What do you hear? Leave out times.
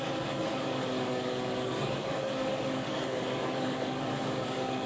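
Tractor engine running steadily under load, driving a tractor-mounted Fimaks MC10X forage harvester that is chopping corn stalks for silage; a loud, steady mechanical drone with a constant hum.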